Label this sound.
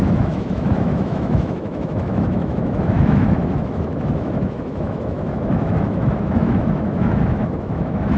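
rumble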